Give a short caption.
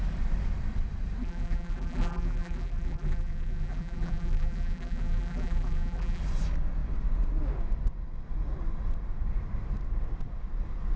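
Steady low rumble of road and wind noise inside a car moving at highway speed.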